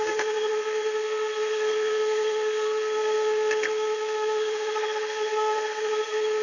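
Random orbital sander with P240 abrasive running steadily, flattening key-scratches in a car's painted bodywork. A short double click comes about every three and a half seconds.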